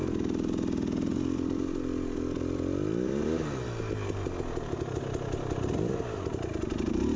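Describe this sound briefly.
KTM 300 XC two-stroke dirt bike engine revving under load as the stuck bike is worked up a steep dirt bank.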